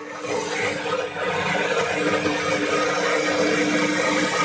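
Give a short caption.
Countertop blender running at speed, churning peach purée as butter is worked in. Its motor makes a steady whine over the whirl of liquid.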